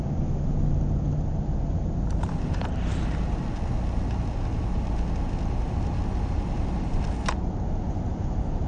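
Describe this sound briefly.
Car driving on the road, heard inside the cabin: a steady low rumble of engine and tyre noise.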